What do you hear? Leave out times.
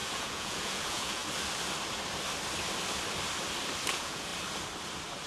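A Jeep driving through a shallow mud puddle, its tyres splashing and churning through the muddy water.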